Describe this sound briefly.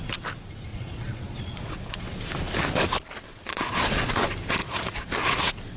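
Handling noise from a hat-mounted action camera being gripped and adjusted right at its microphone: scattered clicks and knocks.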